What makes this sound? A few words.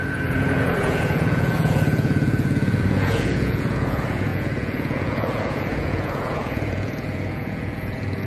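engine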